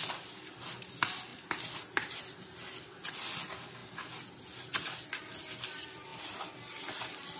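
Hand whisk stirring thick, floury chocolate cake batter in a plastic bowl: faint, irregular scraping and tapping strokes against the bowl.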